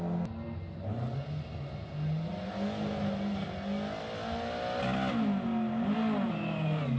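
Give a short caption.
Historic rally car engine revving up and down over and over.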